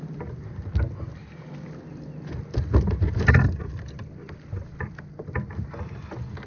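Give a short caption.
Knocks, thumps and scraping from a landing net and a bass being handled against a kayak hull.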